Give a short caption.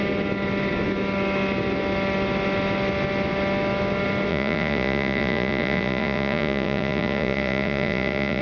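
Electric motor and propeller of an FPV model aircraft, recorded by its onboard camera: a steady, loud hum at nearly constant pitch over a rush of air, with no throttle changes.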